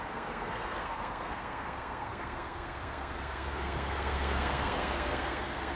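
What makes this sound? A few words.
traffic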